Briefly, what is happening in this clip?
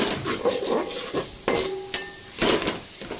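Perforated metal ladle scraping and clinking against a hammered aluminium pot while stirring sliced onions and green chillies frying in oil, with a sizzle underneath.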